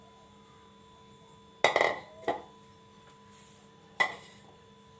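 Metal kitchenware clanking: a utensil knocked against a metal pan or bowl three times, twice close together about two seconds in and once more about two seconds later, each with a brief ring.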